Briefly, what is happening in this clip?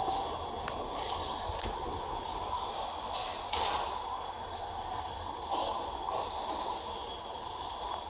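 Steady, high-pitched chorus of insects buzzing in the forest.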